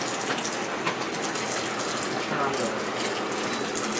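Steady rush of running, splashing water from a reef aquarium's circulation and plumbing.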